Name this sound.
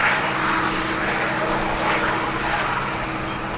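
engine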